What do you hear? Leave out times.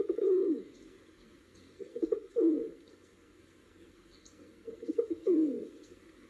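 Rock pigeon cooing.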